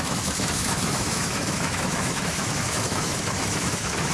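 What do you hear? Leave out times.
New Idea corn picker on an International 686 tractor running: a dense, steady rattle of ear corn tumbling over the husking bed and elevator, over the tractor's engine.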